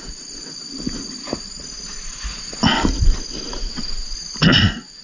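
Insects droning steadily in two high tones, with knocks and rustles of gear being handled close by about three seconds in and again, louder, near five seconds.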